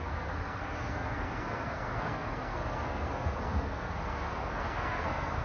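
Steady rushing background noise with a low rumble underneath, and one sharp click at the very end.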